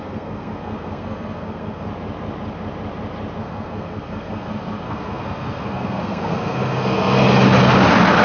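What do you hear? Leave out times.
Diesel multiple-unit train passing close by on the adjacent track.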